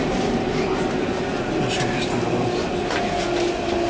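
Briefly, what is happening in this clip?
Berlin S-Bahn electric train running, a rumble with a motor whine that drifts slowly down in pitch.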